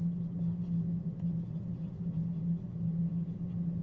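Steady low hum of background noise, even in level, with no distinct events.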